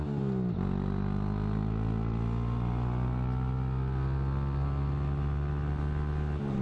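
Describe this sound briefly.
Honda Grom MSX125's 125 cc single-cylinder engine running through a cheap aftermarket dual-outlet full exhaust, accelerating hard.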